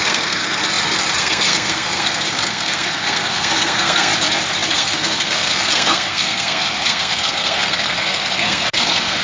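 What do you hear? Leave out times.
Diesel engine driving an organic-fertilizer grinding machine, running steadily under load with a continuous rushing grinding noise.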